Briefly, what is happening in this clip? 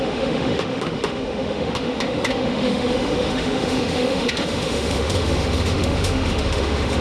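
An egg sizzling in hot oil in a wok, with a metal ladle clinking and scraping against the wok as it stirs and scrambles the egg, over the steady rush of the gas wok burner.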